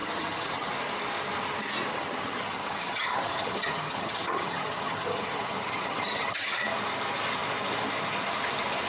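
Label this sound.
cooking food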